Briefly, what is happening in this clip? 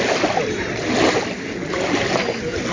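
Small lake waves lapping and splashing onto a gravelly shore.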